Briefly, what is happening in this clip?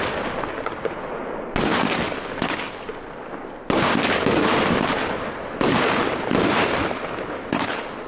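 Aerial fireworks bursting overhead in quick succession.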